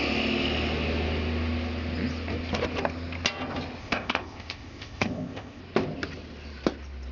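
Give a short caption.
A steady low mains hum, typical of the powered Hoover 200M washing machine's motor.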